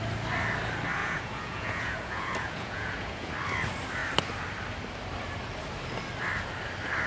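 Crows cawing, a steady run of short harsh calls about twice a second, with one sharp click a little past the middle.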